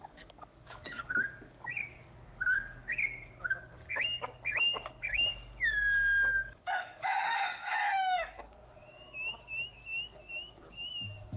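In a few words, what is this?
rooster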